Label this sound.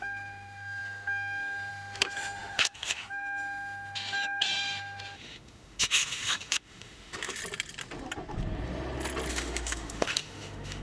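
car engine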